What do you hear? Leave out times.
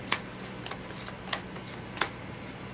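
Sleeved trading cards handled on a table.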